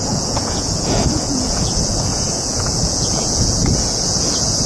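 A steady insect chorus, a continuous high-pitched buzz that neither breaks nor changes, over a faint low background hum.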